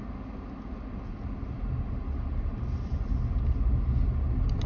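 Car driving slowly over a rough dirt road, heard from inside the cabin: low engine and road noise that grows louder about halfway through, with a couple of light clicks near the end.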